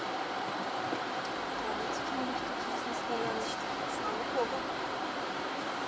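Steady in-cabin noise of a car moving slowly at low speed, its engine and tyres a constant hum, with faint brief snatches of voices in the middle.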